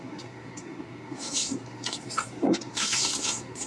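Clear plastic bag crinkling as hands handle it, in two short spells about one and a half and three seconds in, with a light knock just before the second.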